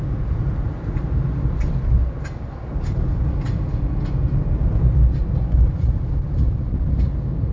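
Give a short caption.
Steady low rumble of a car driving through city streets, its road and engine noise rising and falling with the traffic.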